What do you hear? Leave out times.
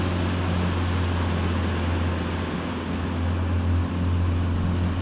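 Bass boat's outboard motor running steadily at speed, a low even drone under the rush of wind and water past the hull.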